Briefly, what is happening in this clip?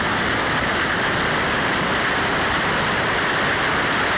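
Trans Am TA2 Camaro race car's V8 at speed, heard from a camera mounted on its hood as a steady, loud rush of wind and engine noise with no clear gear changes.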